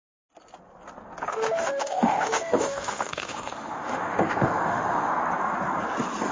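Clinking and rattling of metal gear, like keys or equipment jangling against a moving body-worn camera, over a steady street-traffic rush. The audio cuts in suddenly just under half a second in.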